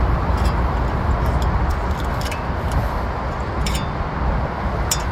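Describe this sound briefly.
A few light, sharp metallic clicks and taps as a small evaporator fan motor and its aluminium fan blade are handled, over a steady low background rumble.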